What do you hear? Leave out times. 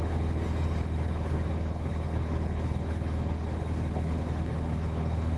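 Piper PA-28's piston engine and propeller droning steadily, heard inside the cockpit in flight.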